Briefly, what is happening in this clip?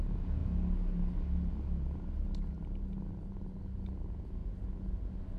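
Orange tabby kitten purring, a steady low rumble that swells and eases.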